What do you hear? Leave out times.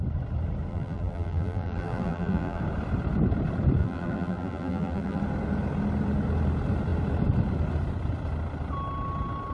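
New Holland LB90 backhoe's four-cylinder turbo diesel engine running steadily.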